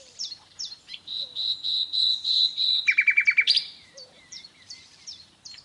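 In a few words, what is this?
bird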